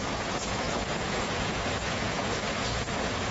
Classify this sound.
Sound effects > Natural elements and explosions